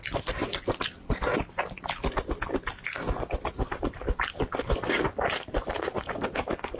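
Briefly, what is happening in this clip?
Close-up chewing and biting of spicy fried skewered food.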